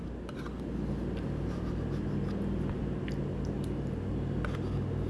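A steady low mechanical hum runs throughout, with a few light clicks of a metal spoon against a plastic yogurt cup.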